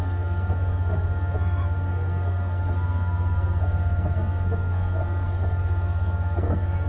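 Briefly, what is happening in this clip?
Steady low electrical and machine hum from the lab equipment running the rotating tank.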